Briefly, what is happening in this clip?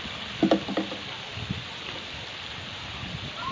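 Steady rush of water from a pool's spray-fountain jets falling into the water, with children splashing.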